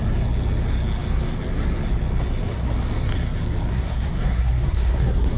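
Steady low rumble of the fishing boat's engine running, with wind on the microphone.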